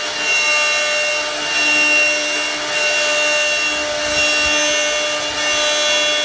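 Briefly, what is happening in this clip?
CNC router spindle running with a steady whine while the bit cuts wood, with a rasping cutting noise underneath. The whine drops out briefly a couple of times.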